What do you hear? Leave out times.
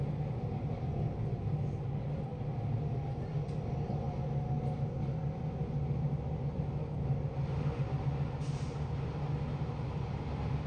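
Kawasaki–CRRC Sifang C151C metro car running at speed with a loud, steady rumble: its flat-spotted wheels pound the rails, and the wheels make extra noise on top of the usual flat-wheel sound.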